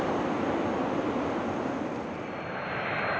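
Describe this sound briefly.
Twin-engine jet airliner on final approach, its engine noise growing, with a high whine that rises in pitch.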